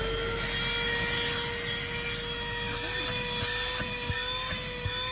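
Handheld GoMechanic Proton 6000 car vacuum cleaner's motor running at full speed with a steady whine. There are a couple of light knocks near the end.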